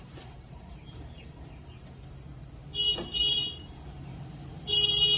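A horn-like tone sounding in two short blasts a little after two and a half seconds in, then one longer, louder blast near the end.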